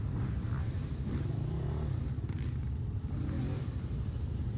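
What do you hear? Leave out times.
Quad (ATV) engines: a steady low idle close by.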